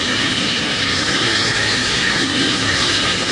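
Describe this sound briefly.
Car being driven hard on a race circuit, heard from an onboard camera: engine note and wind and road noise, with the engine pitch rising several times under acceleration.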